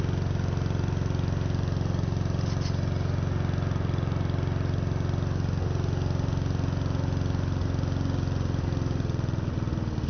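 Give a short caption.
Petrol engine of a Champion rotary lawnmower running unattended at a steady speed with its throttle clamped, on a test run after water was found in its oil.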